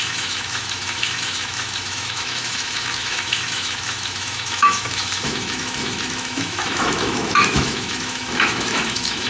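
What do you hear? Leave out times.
Farmer's cheese dumplings (lazy pierogi) sizzling in melted butter in a frying pan.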